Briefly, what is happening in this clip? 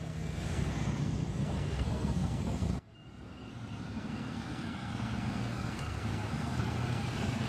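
Harley-Davidson V-twin motorcycle engines running in a low, dense rumble.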